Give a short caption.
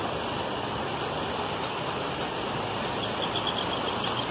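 Swollen floodwater rushing through river rapids, a steady loud rush of churning water.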